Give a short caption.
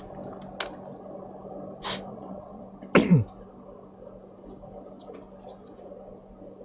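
Light clicks and taps of hand tools on a circuit board during desoldering with solder wick, over a steady low hum.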